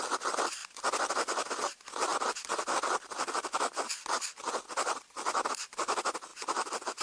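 A pen scratching across paper in a run of writing strokes, each about a second long with short gaps between them.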